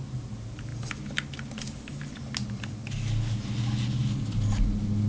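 A mechanical keyboard being handled: a scatter of light clicks and taps as it is turned over, then a brief brushing sound and a soft thump as it is set down on a felt desk mat. A low steady hum runs underneath.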